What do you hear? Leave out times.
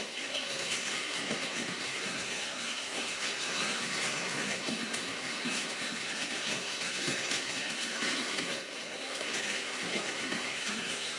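Battery-powered Distler H0 toy train running on metal sectional track: the small electric motor's steady whir mixed with the rattle of wheels and cars over the rails.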